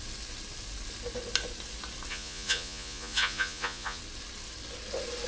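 Minced garlic sizzling in hot melted butter in a pot, a steady hiss. A wooden spoon scraping the garlic out of a small glass bowl gives a few sharp clicks and taps in the middle.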